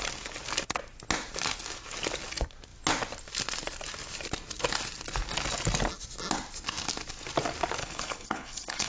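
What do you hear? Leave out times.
Soft blocks of plain gym chalk (magnesium carbonate) crushed and crumbled in bare hands: a continuous dry, powdery crunching with frequent sharp cracks at irregular moments as pieces snap off.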